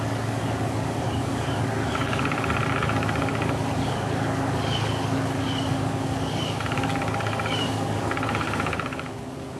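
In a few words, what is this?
woodpecker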